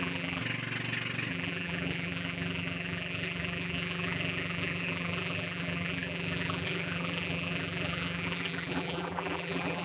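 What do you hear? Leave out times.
Small outrigger boat's motor running steadily while the boat is underway.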